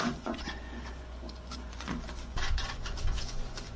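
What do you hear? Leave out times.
Corrugated plastic flexible conduit and its fittings being handled and fitted by hand: irregular clicks, taps and rustling, with a few louder knocks.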